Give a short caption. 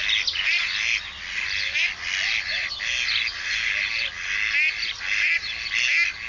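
A dense chorus of rapid, repeated animal calls from a spring reed bed.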